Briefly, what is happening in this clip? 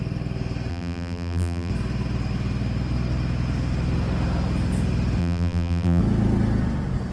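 2008 Jeep Wrangler Unlimited's 3.8-litre V6 running as the Jeep reverses slowly out of a garage, getting steadily louder as it comes closer.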